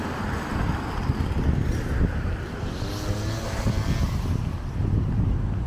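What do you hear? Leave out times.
Outdoor roadside ambience: cars passing on the street, with wind buffeting the microphone as a low rumble.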